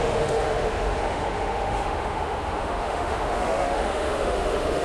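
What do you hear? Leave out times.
Interstate traffic with tractor-trailers passing: a steady rumble of tyre and engine noise.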